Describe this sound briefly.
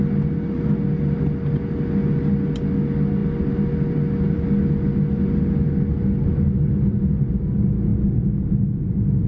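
Cabin noise of a Boeing 787-8 taxiing, with its Rolls-Royce Trent 1000 engines at low thrust.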